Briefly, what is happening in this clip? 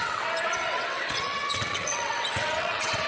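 A basketball dribbled on a hardwood arena court: a series of short thumps at an irregular pace, over the murmur of the arena.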